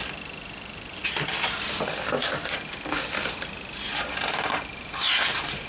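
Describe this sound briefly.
Thick paper pages of a large photobook being turned and pressed flat by hand: a series of short paper swishes and rustles, about five in all.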